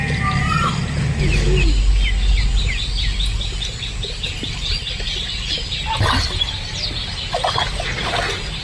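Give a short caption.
Birds calling and chirping over a low, steady background hum.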